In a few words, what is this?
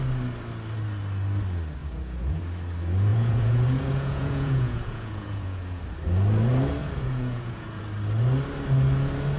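car engine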